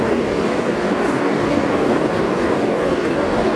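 Steady, even hum and rush inside a Kawasaki R143 subway car standing at a station with its doors open, with a faint steady high tone over it. A light click comes near the end.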